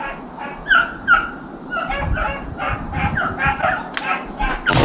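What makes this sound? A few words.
dogs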